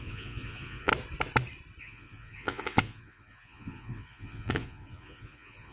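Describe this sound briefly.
Whittling knife cutting into a thin buluh runcing bamboo stalk: a string of sharp, irregular clicks and cracks as the blade bites into the cane.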